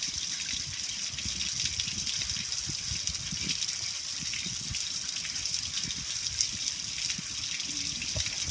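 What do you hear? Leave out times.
Water from a garden hose running steadily over a gas grill's lid, streaming and dripping off its edges and splashing onto the concrete below.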